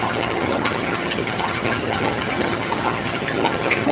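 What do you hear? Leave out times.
Aquarium water trickling and bubbling steadily, with many small drips and splashes, over a steady low hum.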